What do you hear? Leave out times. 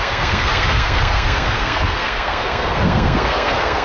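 Shallow river riffle rushing and splashing around a kayak as it is paddled through, with a few paddle-blade splashes.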